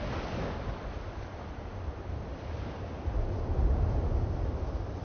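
Ocean surf: waves breaking and washing in, with wind, the low rush swelling louder a little past the middle.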